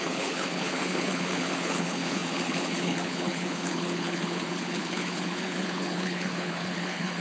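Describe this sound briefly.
N-scale model diesel locomotive and container train running past on the layout's track: a steady low motor hum swells as the locomotive nears and holds while the cars roll by, with a few faint clicks, over a constant hiss.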